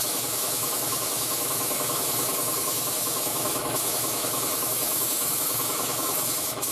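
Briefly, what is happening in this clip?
3M Performance gravity-feed spray gun hissing steadily as clear coat is sprayed onto a bumper, over a steady machine hum.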